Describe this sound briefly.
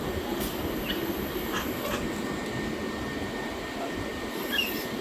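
Outdoor ambience: a steady low rumble with scattered light clicks and scrapes of plastic cutlery against a foam noodle bowl.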